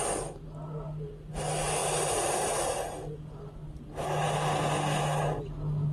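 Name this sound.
breath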